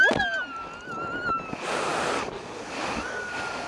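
A person screaming in free fall on a bungee rope swing, with wind rushing over the body-worn camera's microphone. A long high scream starts sharply just after the jump, a gust of wind noise comes about two seconds in, and another high held scream follows near the end.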